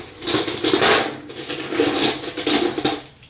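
Metal hair clips clinking and rattling as they are picked up and handled, in several irregular bursts, the loudest a little over half a second in.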